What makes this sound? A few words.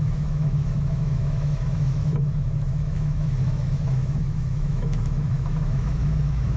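boat engine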